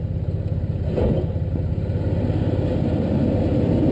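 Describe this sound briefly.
A four-wheel drive's engine running as it drives through a shallow river crossing, growing louder as it passes close by.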